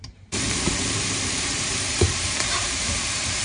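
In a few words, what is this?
frying onion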